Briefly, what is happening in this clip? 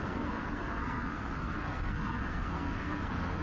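Steady road traffic: a low rumble and broad hiss of passing vehicles.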